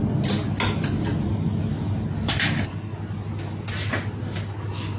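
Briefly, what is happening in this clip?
Small metal cake tins knocking and clinking against metal tongs, a steel tray and a wire rack as they are lifted and set down: about seven short, sharp clinks spread out irregularly.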